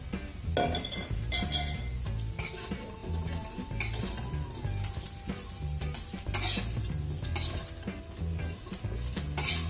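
Stainless steel spatula scraping and knocking against a wok while fried tempeh cubes are stir-fried with sliced shallots, garlic and chilli, over a steady sizzle. The scrapes come every one to three seconds.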